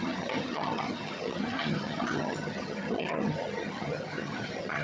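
Light clicks and taps from a car instrument-cluster circuit board being handled and shifted on a workbench, about six in all, the loudest a little past halfway.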